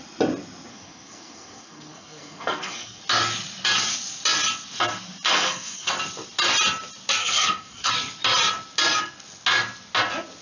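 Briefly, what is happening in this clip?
Metal spatula chopping and scraping scrambled eggs on the steel top of a Blackstone griddle.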